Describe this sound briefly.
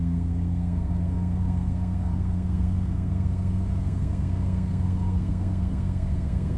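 Tour jeep's engine running as it drives, a steady low rumble whose pitch rises and falls gently with the throttle.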